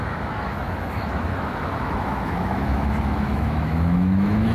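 A silver SUV drives past close by, its engine note rising as it speeds up, over a steady low rumble of road traffic.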